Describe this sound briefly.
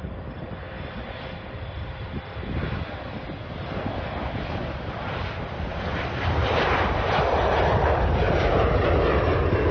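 Jet aircraft passing overhead.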